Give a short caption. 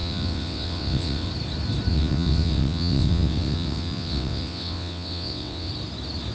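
Night insects chirping in a steady, rapid pulse.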